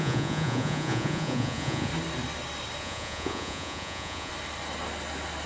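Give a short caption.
Loud, steady mechanical noise.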